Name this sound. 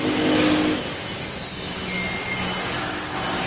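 train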